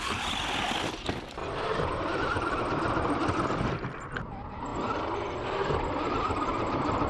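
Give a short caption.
Radio-controlled off-road cars driven on a dirt track, their motors whining high and rising and falling with the throttle.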